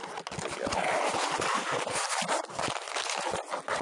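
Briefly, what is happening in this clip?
A cardboard shipping box being opened by hand: packaging tearing and crinkling, with many sharp clicks and knocks as it is handled.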